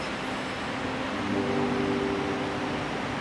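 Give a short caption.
Steady hiss with faint low humming tones.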